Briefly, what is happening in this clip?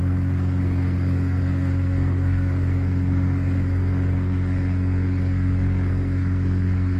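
Light aircraft's piston engine and propeller heard from inside the cockpit, running steadily.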